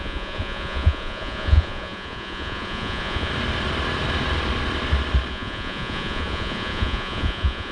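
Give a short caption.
Racing ride-on mower's engine running hard at track speed, heard from a camera mounted on the mower, with heavy low buffeting on the microphone.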